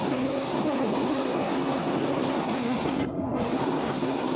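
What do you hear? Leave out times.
Steel-mill continuous-casting and billet-transfer machinery (roller tables and chain transfer) running: a steady mechanical hum with one constant low tone over a wide hiss.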